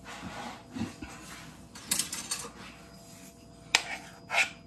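Soft rustling and clicking of small objects handled at a counter, with one sharp click about four seconds in.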